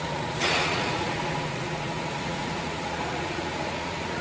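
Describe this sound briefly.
Tissue paper converting machines running: a steady mechanical hum with a constant low drone and a fainter higher tone.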